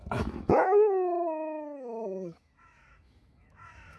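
A husky-type dog gives one long howling 'talk', a single call of about two seconds that slides slowly down in pitch and stops abruptly. A few faint short sounds follow near the end.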